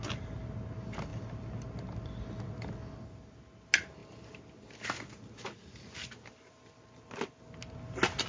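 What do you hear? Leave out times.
Hands working on a pickup truck's plastic interior door trim panel: scattered clicks and knocks.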